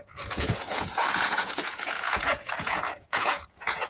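Latex modelling balloons squeaking and rubbing against each other as they are bent and twisted together into a frame, a dense run of squeaks with short breaks.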